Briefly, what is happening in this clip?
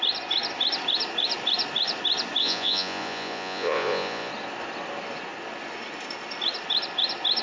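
A small bird singing.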